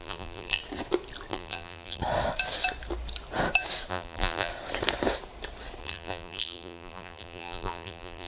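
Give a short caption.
Eating sounds: wooden chopsticks clinking and scraping against a ceramic bowl of rice porridge, with chewing and crunching of shredded papaya. There are many small sharp clicks all through.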